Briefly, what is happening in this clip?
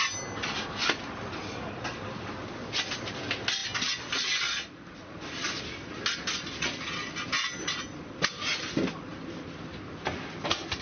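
Long-handled metal oven peel scraping and clinking against the floor of a wood-fired oven and a stone counter as baked puccia breads are lifted out. The clatter comes in irregular bursts of scrapes and clinks.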